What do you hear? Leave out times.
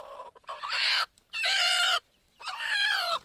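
A chicken squawking and clucking while being held. A few short calls come first.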